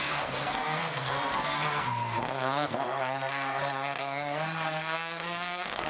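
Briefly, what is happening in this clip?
Hillclimb race car's engine revving hard through a hairpin.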